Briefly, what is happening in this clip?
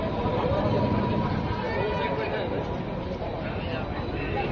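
Shouting and chatter of footballers and spectators carrying across an open pitch, over a steady background rumble.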